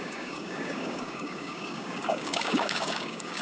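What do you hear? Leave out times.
Water trickling and splashing as a small caught trout is handled over the water.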